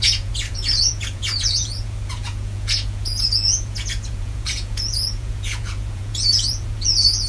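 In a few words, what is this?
parrot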